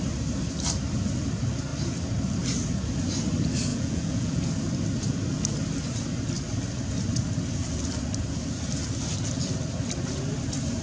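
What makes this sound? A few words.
traffic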